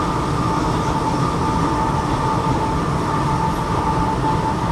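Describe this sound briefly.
Electric commuter train running, heard from inside the carriage.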